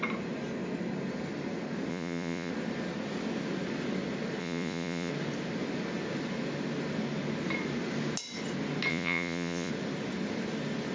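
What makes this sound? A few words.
metal clank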